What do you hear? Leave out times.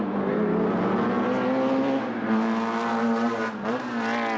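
Alfa Romeo Giulia GTAm Group 5 race car's 2.0-litre four-cylinder engine driven flat out, its note rising under throttle and dipping several times as it lifts and shifts, with some tyre squeal as the car slides.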